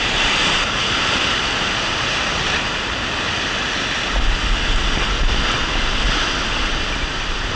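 Stormy ocean surf washing and breaking among rocks in a steady rush, with wind buffeting the microphone in stronger low gusts about four to six seconds in.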